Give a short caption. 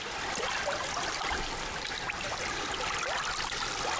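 Water dripping and trickling inside a lava cave.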